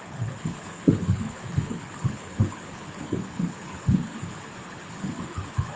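Computer keyboard keystrokes picked up as dull, low knocks, about a dozen at irregular intervals.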